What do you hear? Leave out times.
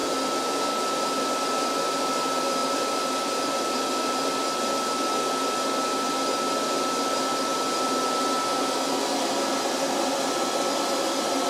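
Home-built fluid bed coffee roaster running, its hot-air blower making a steady rushing noise with a faint whine as it tumbles the beans.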